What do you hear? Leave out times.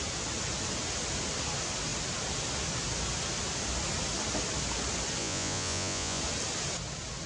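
Steady rain falling, an even hiss with no break.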